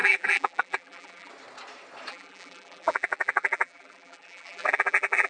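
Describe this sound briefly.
Hand-blown duck call from the blind, sounding about ten runs of rapid quacking notes with short pauses between them, calling to ducks circling overhead.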